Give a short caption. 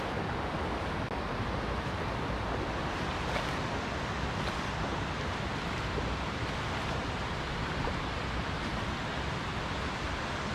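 Steady rush of a shallow tailwater river running over rocks and riffles below a dam spillway.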